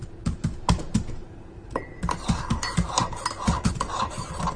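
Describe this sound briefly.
Plastic spoon stirring a brown mixture in a ceramic mug: a few knocks against the mug.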